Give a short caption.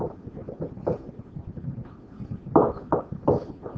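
A pen stylus clicking against a tablet writing surface as words are handwritten: irregular quick taps in two runs.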